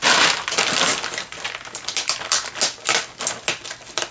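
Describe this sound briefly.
Bubble wrap crinkling and rustling in irregular bursts as it is handled.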